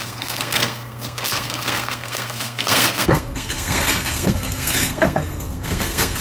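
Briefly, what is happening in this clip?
A dog tearing and nosing at gift wrapping paper: scattered crinkles and rips.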